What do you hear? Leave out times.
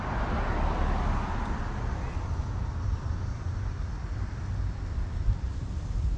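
Street traffic.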